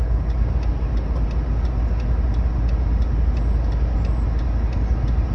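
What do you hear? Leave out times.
GE AC4400CW diesel-electric locomotive running as it moves a freight train slowly off: a steady low rumble.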